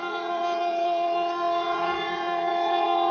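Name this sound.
air raid siren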